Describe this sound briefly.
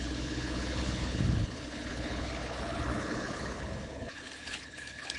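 A small sedan's engine running at low speed as the car drives slowly over dirt ground.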